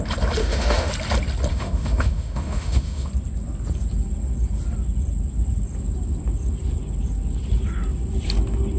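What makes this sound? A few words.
fish splash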